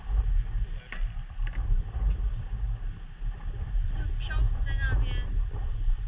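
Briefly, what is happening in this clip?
Steady low rumble of wind buffeting the microphone over open water.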